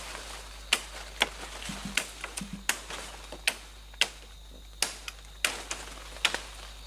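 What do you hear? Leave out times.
A blade chopping into green saplings.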